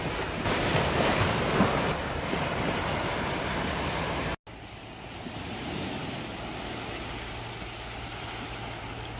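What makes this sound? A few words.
ocean waves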